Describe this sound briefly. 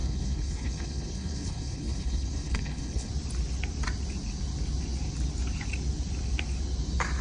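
Metal fork picking through shredded chicken and rice on a plastic plate: scattered light clicks and scrapes.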